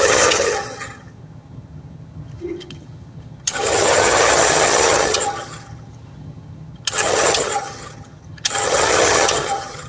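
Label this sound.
hair dryer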